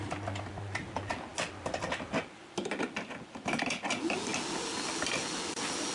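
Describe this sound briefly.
Woodworking shop tool sounds: rapid irregular clicking and tapping over a low hum.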